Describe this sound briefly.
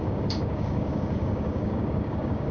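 Cabin sound of a 2004 Neoplan AN459 articulated transit bus, its Caterpillar C-9 ACERT diesel engine running steadily with a constant drone.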